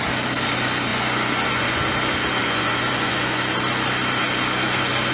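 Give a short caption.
Small engine of a homemade hydraulic backhoe digger running steadily.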